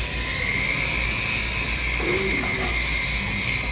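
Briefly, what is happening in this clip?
Foredom flex-shaft rotary tool running with a steady high whine as a polishing wheel works a gold pendant.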